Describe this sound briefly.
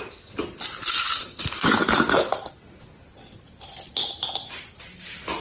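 Small plastic slime containers handled and opened by hand, with a band or seal pulled off one of them. The handling comes in short, irregular bursts of rustling and scraping, with brief pauses between them.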